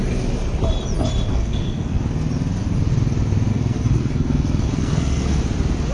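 Steady low rumble of road traffic, with no single vehicle standing out.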